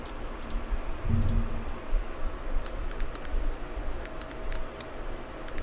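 Typing on a computer keyboard: key clicks in short quick runs.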